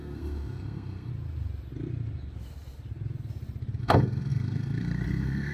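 One sharp metallic snap about four seconds in, typical of a Beretta 301 semi-automatic shotgun's bolt slamming closed as the action is worked. It sounds over a low handling rumble.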